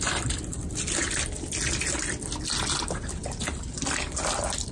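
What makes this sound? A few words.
pouring liquid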